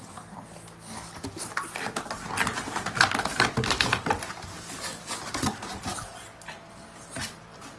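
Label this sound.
dog scratching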